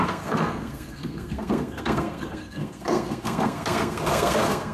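Cordless drill driving screws through a faux brick wall panel into the wall in short bursts, with several sharp knocks as the panel is pressed and handled; the longest burst comes about four seconds in.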